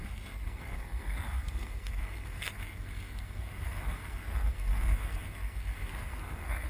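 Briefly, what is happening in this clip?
Kayak paddling heard from a camera on the boat: paddle strokes and water splashing against the hull over steady wind rumble on the microphone.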